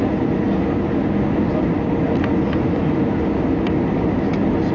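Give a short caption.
Steady cabin noise of an Airbus A319 heard from a window seat over the wing on final approach and landing: CFM56 turbofan engines and rushing airflow, with a faint steady hum.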